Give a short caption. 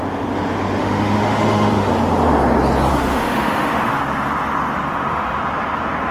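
Airbus A380's four Rolls-Royce Trent 900 turbofans at takeoff power as the jet rolls down the runway and lifts off.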